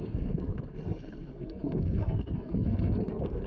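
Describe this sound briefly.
Scuba diver's regulator breathing heard underwater through a camera housing: exhaled bubbles rumbling and gurgling in long stretches.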